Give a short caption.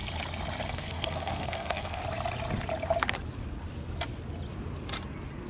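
A few light metal clicks as the hangō's aluminium lid is handled.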